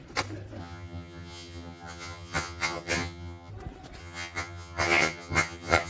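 Metal spanner clicking and clinking against the mounting bolt of a motorcycle fuel tank as the bolt is turned: irregular sharp metallic ticks, coming thicker in the second half.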